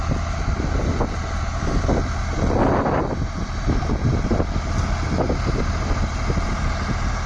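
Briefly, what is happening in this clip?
Swaraj 744 FE tractor's diesel engine running steadily while its tipping trolley is raised to dump a load of sand.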